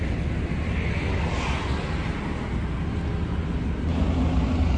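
Steady low rumble of road traffic, with a vehicle's engine hum growing louder about four seconds in as it comes closer.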